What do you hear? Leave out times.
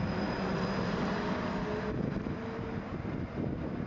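Electric trolleybus driving past on a city street: tyre and road noise with a steady high electric whine from its drive.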